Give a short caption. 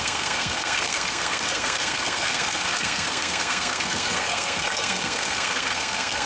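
Water trickling steadily through a shallow, rocky pool.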